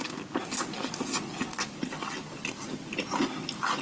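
A man chewing a mouthful of sauce-dipped fried chicken, with many short, irregular wet smacks and clicks of the mouth.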